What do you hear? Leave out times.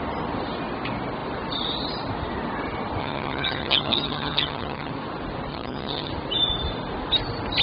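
Small songbirds chirping outdoors.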